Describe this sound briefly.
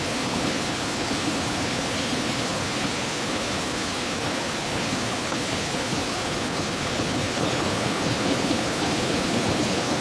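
Hurricane wind and heavy rain: a steady rush of wind-driven rain and gusts through trees that rises and falls a little.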